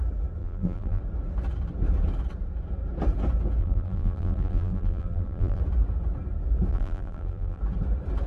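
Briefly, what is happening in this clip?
Heritage train running along the line, heard from inside the driver's cab: a steady low rumble with scattered clicks of the wheels over the rail joints.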